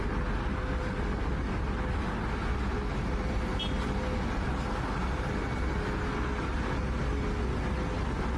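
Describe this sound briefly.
Engines of road-paving machinery running steadily.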